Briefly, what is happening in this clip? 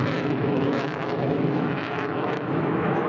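Sukhoi Su-27 fighter's twin AL-31F turbofan engines in flight: a loud, steady jet roar with a few humming tones underneath.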